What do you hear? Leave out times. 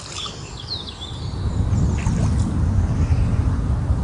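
Outdoor ambience.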